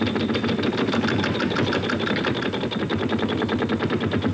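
Game-show prize wheel spinning, its pegs flicking past the pointer's flapper in rapid, even clicking at about ten a second, slowing a little toward the end.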